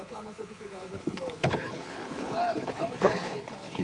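Low, indistinct voices inside a car, with two sharp clicks about one and a half seconds in and again near three and a quarter seconds.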